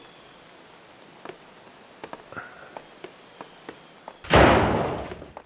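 Footsteps on a hard floor, then a heavy wooden door shutting with one loud thud about four and a half seconds in, dying away over about a second.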